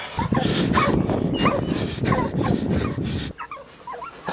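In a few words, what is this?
dog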